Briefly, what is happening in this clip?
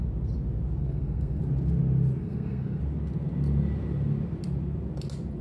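Screwdriver clicking and scraping irregularly against metal parts inside an opened electric water pump's motor housing, over a steady low rumble.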